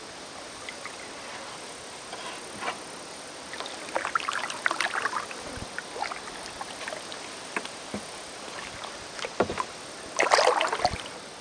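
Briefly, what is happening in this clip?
Kayak paddle strokes in calm water.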